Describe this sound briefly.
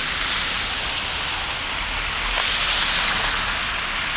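Steady hiss of heavy rain and car tyres ploughing through flooded road, the rushing spray swelling a few times as vehicles pass.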